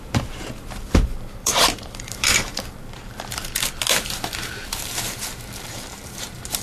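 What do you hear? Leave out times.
Trading card pack wrappers being torn open and crinkled, with scattered sharp snaps and clicks from handling the packs and cards.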